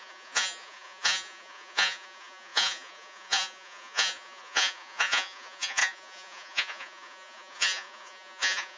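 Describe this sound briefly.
Hand hammer striking a steel punch held in red-hot steel on an anvil, punching the eye of a cross peen hammer head.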